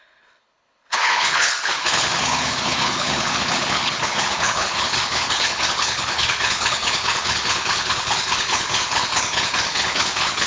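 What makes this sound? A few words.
motorcycle engine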